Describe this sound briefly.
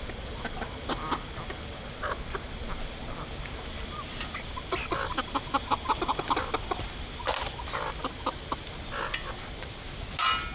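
Domestic chickens clucking in short quick pulses.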